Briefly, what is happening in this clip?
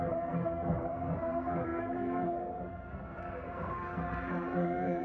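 Car engine held at high revs through a long, tyre-smoking burnout.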